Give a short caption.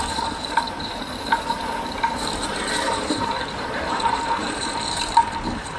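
Riding noise from a bicycle-mounted action camera: low road and wind rumble with a thin, steady high whine and scattered sharp ticks.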